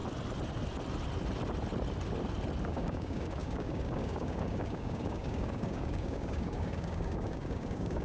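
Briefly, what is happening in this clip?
De Havilland DH.83 Fox Moth's Gipsy Major engine throttled back, with propeller, wind rush and wheel rumble, heard from the open cockpit as the biplane touches down and rolls out on the runway. A high whine slowly falls in pitch as the aircraft slows.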